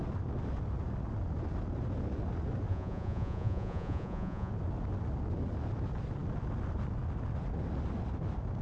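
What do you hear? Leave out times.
Steady wind noise on the camera microphone of a car travelling at highway speed, about 115 to 120 km/h, mixed with tyre and road noise. It is a low, continuous noise with no breaks.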